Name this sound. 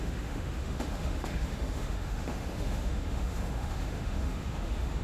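train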